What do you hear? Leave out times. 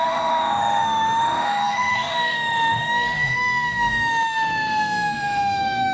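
Fire truck sirens sounding as fire engines pass.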